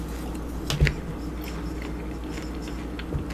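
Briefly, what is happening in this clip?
A person biting into and chewing a fresh strawberry, close to the microphone.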